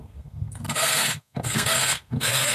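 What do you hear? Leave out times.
Ryobi cordless drill running in about six short bursts, backing screws out of the wooden backing board on a sand-casting box, with a whine from the motor in each burst.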